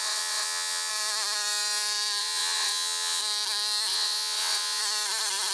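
Homemade mini excavator's small single-cylinder petrol engine, a Honda-type 11 hp or a clone, running steadily with its belt-driven hydraulic gear pump. The note is steady at first, then wavers in pitch from about a second in as the hydraulic controls are worked and the machine slews and moves.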